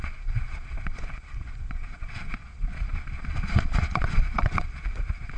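Handling noise from a GoPro Hero 3 strapped to a running dog's back as it bounds through snow: irregular thumps and rubbing from the harness with the dog's strides, with a few sharp clicks about three and a half to four and a half seconds in, fading near the end.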